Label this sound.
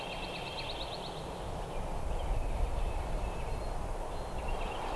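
wind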